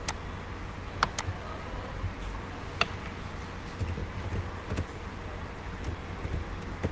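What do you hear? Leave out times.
Computer keyboard keystrokes and mouse clicks, scattered single clicks and short runs, over a low steady hum.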